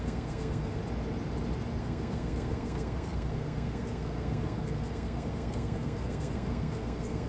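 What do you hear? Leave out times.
Felt tip of a gun blue pen scratching faintly against an S30V stainless knife blade tang as bluing is applied, over a steady low hum.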